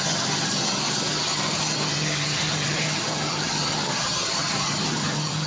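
Carpet-cleaning extraction machine running: a steady hum under a constant hiss of air.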